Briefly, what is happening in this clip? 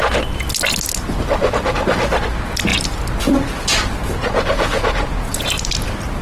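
Teeth being brushed at a bathroom sink: irregular runs of short scrubbing scrapes.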